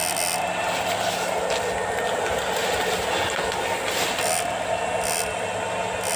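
Steady electrical hum of an electric fishing (electroshock) rig while its electrode pole is worked through a weedy ditch, with one sharp tick about three seconds in.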